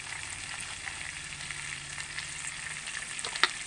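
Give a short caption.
Chopped garlic sizzling in hot oil in a frying pan as a dark sauce with calamansi is poured in through a mesh strainer. A few sharp knocks come through.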